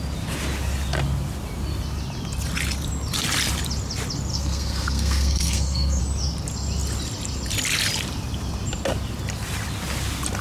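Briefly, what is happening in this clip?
Outdoor ambience: a steady low wind rumble on the microphone and birds singing, with rustling and plastic handling noises as a bait bucket is moved about, and a sharp click late on.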